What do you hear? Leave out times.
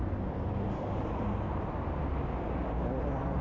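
Road traffic on a busy multi-lane street: a steady wash of tyre and engine noise.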